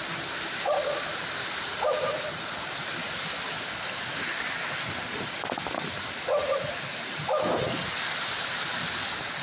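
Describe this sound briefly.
Shallow water running and trickling down a flight of stone steps in small cascades, a steady hiss.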